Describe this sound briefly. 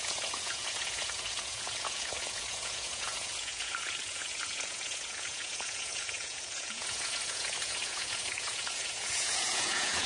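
Sheep brisket sizzling as it cooks.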